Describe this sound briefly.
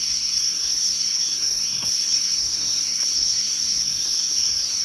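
Forest insects chirring in a steady, high-pitched, unbroken chorus with a fast pulsing texture.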